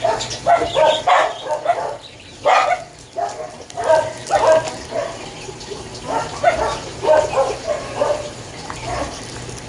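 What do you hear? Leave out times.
A dog barking and yipping over and over, short calls close together, with a few sharper, louder cracks among them as a durian's spiky husk is pried apart by hand.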